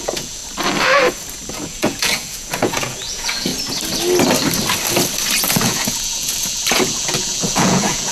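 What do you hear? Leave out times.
Wilderness Systems kayak and paddle knocking and scraping in short, irregular strokes as the kayak is paddled through a jam of fallen logs on a small creek.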